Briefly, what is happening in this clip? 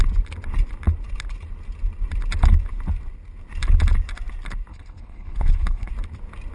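Mountain bike descending a dirt trail at speed: wind buffeting the helmet camera's microphone with a constant low rumble, tyres rolling over dirt, and frequent clattering knocks from the bike over bumps and roots.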